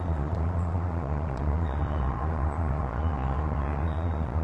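Steady low background rumble with no distinct event.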